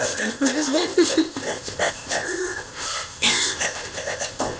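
Actors' wordless vocal sounds: pitched, sliding exclamations in the first half, then two sharp breathy bursts, one about three and a half seconds in and one near the end.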